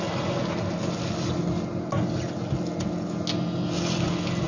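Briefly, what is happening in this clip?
A plastic spatula stirring cooked leafy greens in a stainless-steel pot, with soft scraping, a few dull knocks, and one sharp tap late on. A steady appliance hum runs underneath.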